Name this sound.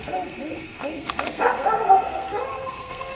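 dog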